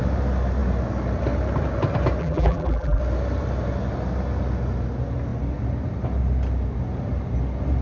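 Bobcat E42 mini excavator's diesel engine running steadily under load as its hydraulic arm digs and swings the bucket of dirt. A few knocks from the bucket and linkage come about one and a half to two and a half seconds in.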